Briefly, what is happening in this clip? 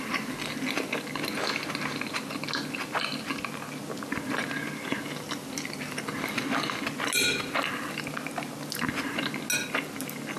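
Metal fork and knife clicking and scraping against a plate as a chicken burger is cut up, with chewing and crunching of the burger between. Sharp clicks come scattered throughout.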